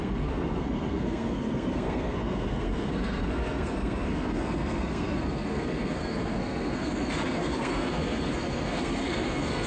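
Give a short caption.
R46 subway train approaching through the tunnel and running into the station.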